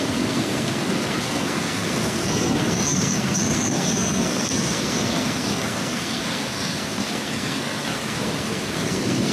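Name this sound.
thunder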